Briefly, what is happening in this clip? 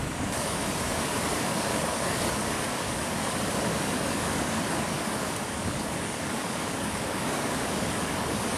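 Sea surf breaking and washing over rocks, a loud steady rush of water.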